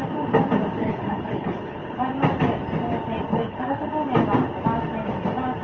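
Interior of a JR East E233 series 5000 electric train running at speed: steady running rumble, with clacks as the wheels pass over rail joints.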